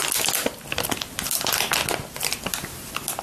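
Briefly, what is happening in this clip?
A brown paper tulip muffin liner crinkling and tearing as fingers peel it away from a muffin, in scattered clusters of short rustles and crackles.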